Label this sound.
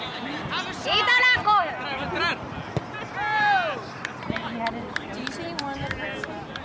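shouting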